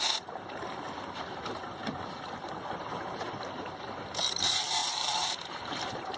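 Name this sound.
boat at sea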